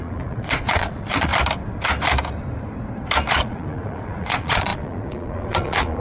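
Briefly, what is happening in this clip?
1945 Hermes Baby portable typewriter being typed on: sharp type-bar strikes come irregularly, singly and in quick runs of a few keys.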